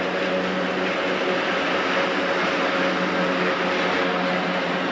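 PKP Cargo ET22 electric locomotive and its intermodal container train rolling past, a steady rush of wheel-on-rail noise with a low, even hum underneath.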